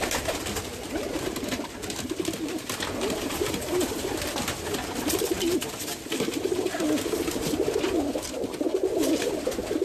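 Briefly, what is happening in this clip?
Domestic pigeons cooing continuously, a low rolling coo.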